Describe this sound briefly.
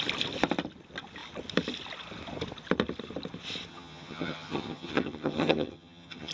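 Sea water splashing and slapping against a sit-on-top kayak.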